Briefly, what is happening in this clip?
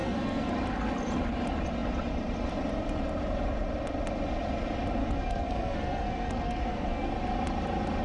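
SODI LR5 rental kart's 160 cc four-stroke engine running under racing load, heard close up on board, its pitch rising and falling gently as the kart slows for corners and accelerates out of them.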